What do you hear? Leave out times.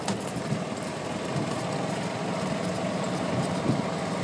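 Golf cart motor humming steadily as the cart drives over a bumpy dirt track, with scattered rattles and knocks from the bumps.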